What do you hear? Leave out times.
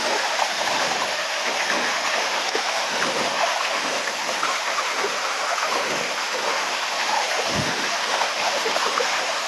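Fast-flowing, swollen muddy river rushing past steadily.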